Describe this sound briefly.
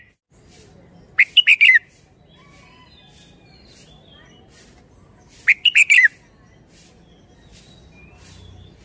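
Red-whiskered bulbul singing.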